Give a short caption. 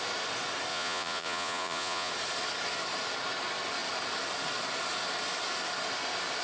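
Hand-held gas torch burning with a steady flame hiss as it preheats an aluminium part before electrode welding.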